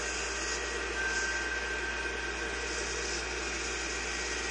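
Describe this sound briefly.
Dumore No. 44 tool post grinder running steadily on a lathe, its fine-grit wheel grinding the crankpin journal of a Sea-Doo 4-TEC crankshaft as the crank turns. This is a light regrind of a scored journal, taking it down to a half-millimetre undersize.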